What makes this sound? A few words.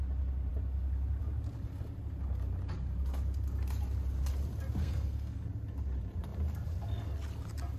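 vehicle engine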